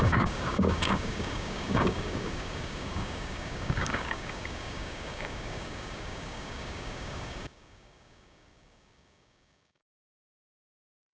'playing' fallen trees below chasseline - KODAMA session
Improvisation on contact-microphoned falled trees below the village of Chasseline, France - during KODAMA residency August 2009